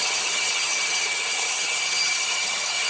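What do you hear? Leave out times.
Makita 5604R circular saw, blade tilted to a bevel, ripping a long pine strip along the grain.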